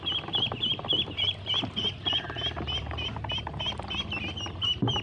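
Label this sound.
duckling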